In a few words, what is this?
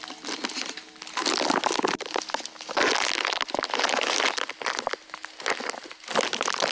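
rustling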